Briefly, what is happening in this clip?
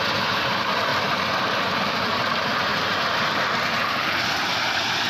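Tractor-driven maize thresher running: a loud, steady mechanical drone from the tractor engine and threshing drum, its pitch slowly dipping and rising in places.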